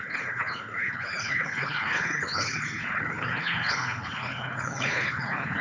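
A quiet, busy chorus of many birds calling over one another from a nesting colony: short falling chirps and harsher caws, with a low steady hum underneath.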